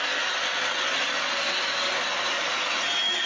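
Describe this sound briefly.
Battery-powered toy train running around a plastic track: the steady whir of its small electric motor and wheels on the track.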